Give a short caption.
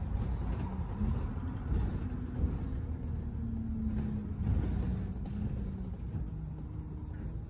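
Inside a single-deck Stagecoach London Alexander Dennis Enviro200 bus on the move: a steady engine and road drone, with a whining tone that steps and shifts in pitch as the bus changes speed.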